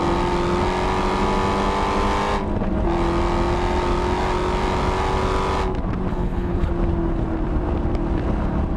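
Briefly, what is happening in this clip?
Supercharged 6.2-litre HEMI V8 of a six-speed manual Dodge Hellcat, heard from inside the car on track.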